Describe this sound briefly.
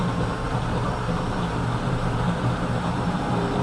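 Cordless drill running steadily as it bores a small pilot hole through porcelain tile.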